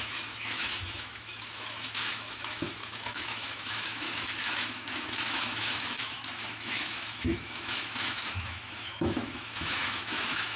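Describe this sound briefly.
Brown packing paper rustling and crinkling as hands dig through a cardboard box.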